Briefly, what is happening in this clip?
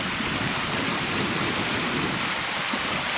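Floodwater rushing and spilling across a road and over fields in a steady, even wash. Wind buffets the microphone in uneven low rumbles.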